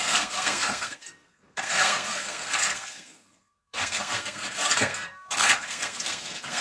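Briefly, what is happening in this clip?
Straw broom sweeping a concrete floor in repeated strokes, with wooden scraps clattering as they are pushed along.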